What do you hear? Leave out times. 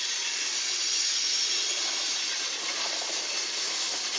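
Freight train tank cars rolling past close by: a steady rush of wheels on rail, with thin high-pitched squeals coming and going.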